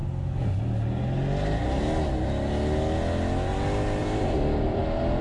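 Mercedes-AMG C63 S twin-turbo V8, fitted with upgraded Weistec W.3 turbos, accelerating hard, heard from inside the cabin. Its note climbs, drops back twice, at about two and a half seconds and near the end, as it changes up a gear, then climbs again.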